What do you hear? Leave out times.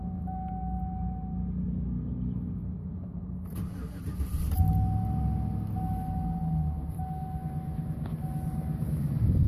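Pickup truck dashboard chime beeping repeatedly.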